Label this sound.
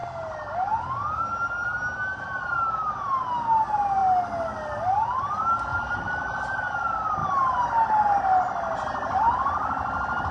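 siren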